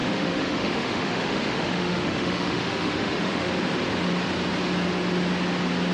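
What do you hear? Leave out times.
Loud, steady engine-room noise from a ship's running auxiliary diesel engines and a diesel power pack.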